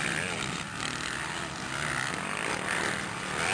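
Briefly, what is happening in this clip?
Motocross dirt bike engines revving hard as riders race by, the pitch rising and falling with each throttle change and gear shift.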